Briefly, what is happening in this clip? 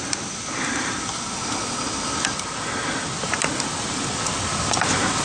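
About four sharp, separate clicks at irregular intervals over a faint steady outdoor hush.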